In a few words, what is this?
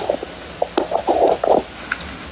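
puppy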